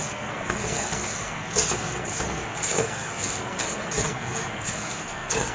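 Silicone spatula stirring dry vermicelli roasting in ghee in a steel pan: a continuous dry rustling scrape, with a few louder scrapes against the pan about every second or so.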